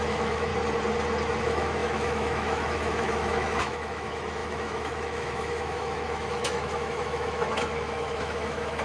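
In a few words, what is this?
tractor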